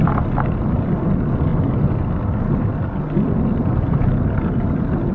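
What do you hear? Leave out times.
Wind buffeting the microphone of a moving bike's camera, with tyres rolling over asphalt.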